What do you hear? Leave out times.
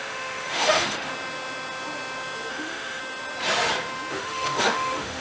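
Fanuc Robodrill α-T14iA's automatic pallet changer cycling over the machine's steady hum.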